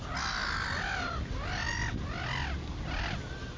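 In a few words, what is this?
birds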